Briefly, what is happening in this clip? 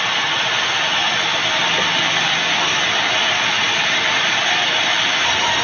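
Sawmill band saw running and cutting a big meranti batu log into boards, giving a steady metallic whine with saw noise.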